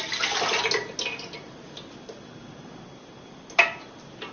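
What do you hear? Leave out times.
Milk poured into a metal bread-maker pan.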